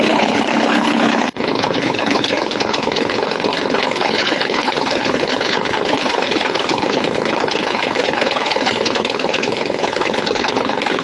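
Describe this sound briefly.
Suzuki DF2.5 four-stroke single-cylinder outboard engine running steadily at idle, freshly re-jetted with a larger main and pilot jet, while its idle mixture screw is being set.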